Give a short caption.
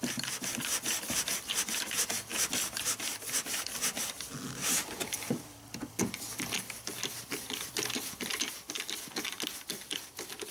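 Hand screwdriver driving screws into a battery chainsaw's plastic housing: rapid, irregular clicking and scraping as the bit turns in the screw heads.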